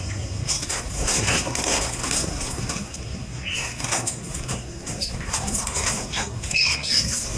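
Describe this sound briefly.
Caged pet birds fluttering their wings in their cages, one of them a little scared, with short high chirps now and then and a steady low hum underneath.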